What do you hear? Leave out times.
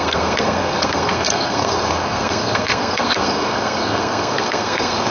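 Scattered sharp metal clicks and taps of a hand wrench on a car battery's cable terminal as the cable is fastened back on. Behind them, insects chirp in a steady high pulsing drone.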